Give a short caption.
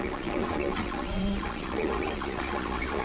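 JGAurora A5 3D printer printing: its stepper motors whine in short tones that step up and down in pitch as the print head moves, over the steady whir of its cooling fans turned down to 75% speed.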